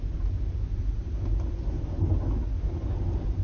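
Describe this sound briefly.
Steady low background rumble.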